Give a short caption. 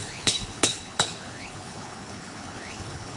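Tent stake being hammered into the ground to anchor a tarp guy line.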